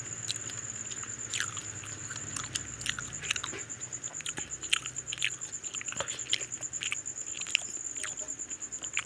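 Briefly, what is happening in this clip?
People eating rice and mutton curry with their hands: irregular wet clicks and smacks of chewing and of fingers working through the rice. Behind it runs a steady high-pitched whine and a faint low hum.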